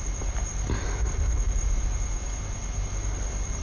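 A steady high-pitched trill or whine over faint room noise, with a faint click about a second in.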